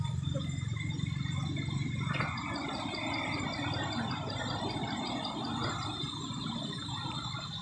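Forest ambience: a steady, high-pitched insect drone. From about two seconds in, a faint rapid chirping and a soft rustling noise join it for a few seconds.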